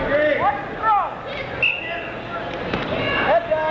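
Spectators and coaches shouting short calls across a reverberant school gym at a wrestling bout, with a couple of sharp thumps about two and three seconds in, as the wrestlers go down to the mat.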